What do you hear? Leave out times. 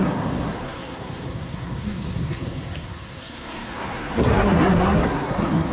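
Steady rain under a thunderstorm, with four claps of thunder.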